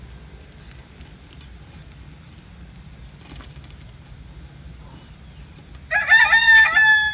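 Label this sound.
rooster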